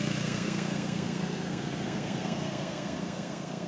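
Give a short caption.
Motor vehicles passing on a nearby road.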